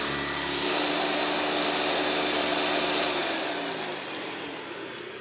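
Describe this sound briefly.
Hoover Convertible U4345 upright vacuum cleaner running with a steady motor whine.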